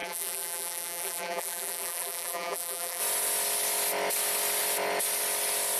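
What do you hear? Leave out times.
Compressed-air paint spray gun atomising Bordeaux mixture (copper sulphate with lime).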